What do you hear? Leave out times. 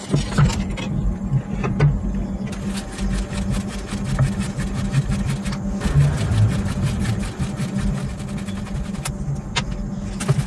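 Scattered clicks, knocks and rattles of a cassette boombox being taken apart by hand.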